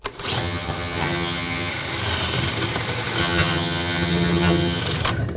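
DeWalt 20V cordless drill running at high speed, spinning an adjustable circle cutter that cuts through the drywall ceiling. It starts about a quarter second in, runs steadily for about five seconds and stops suddenly near the end.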